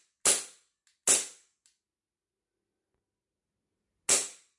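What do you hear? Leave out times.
KJ Works CZ P-09 gas blowback airsoft pistol firing on gas.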